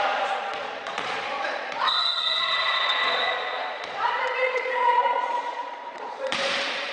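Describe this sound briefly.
Indoor volleyball being played: the ball is struck several times with sharp slaps, amid shouting voices of players and spectators.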